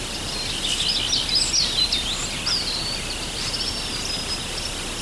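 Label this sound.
bird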